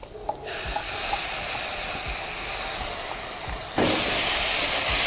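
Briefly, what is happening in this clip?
Wooden spatula stirring and scraping chopped onions and spices frying in oil in a kadai, with a light sizzle and scattered clicks of the spatula on the pan.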